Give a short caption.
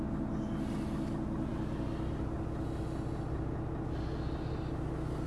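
Renault T460 truck's 11-litre six-cylinder diesel engine idling steadily, heard from inside the cab.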